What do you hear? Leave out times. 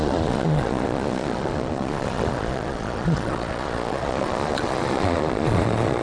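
Sea waves washing and breaking against a rocky shore.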